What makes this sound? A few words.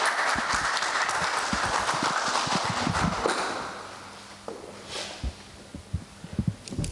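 applause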